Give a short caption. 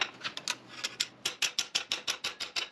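Hand hammer striking a carbon-steel skillet handle clamped in a vise, a long run of sharp metal-on-metal blows bending a curve into the handle.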